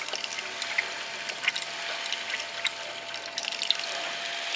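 Coolant churning and splashing inside a PC water-cooling loop's tube reservoir as the pump drives a fountain jet up through it, with many small bubbly pops and ticks as air is bled out of the loop. A thin steady tone from the running pump sits underneath.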